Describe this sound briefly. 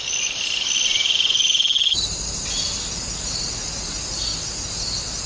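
Crickets chirping.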